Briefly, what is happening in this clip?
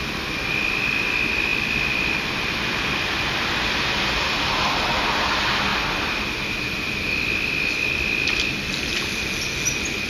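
A continuous high, even insect trill over a steady background rush of water from the dam outlet.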